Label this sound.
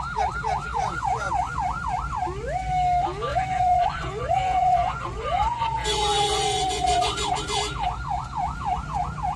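siren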